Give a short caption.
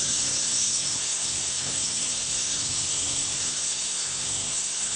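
Steady high-pitched drone of an insect chorus, unbroken and even in level.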